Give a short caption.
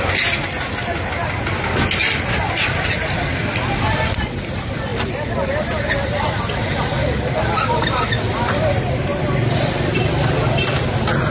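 Steady low rumble of a vehicle engine running, with people's voices in the background.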